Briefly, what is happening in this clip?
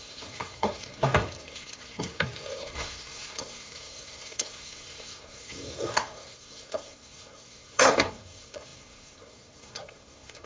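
Pasta sizzling in olive oil in a frying pan as it is stirred and tossed with a spatula, with a steady hiss and irregular scrapes and knocks of the spatula against the pan.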